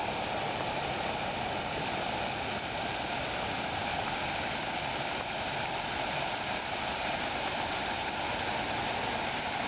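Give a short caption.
Fountain jets splashing continuously into a shallow pool, a steady rushing of water.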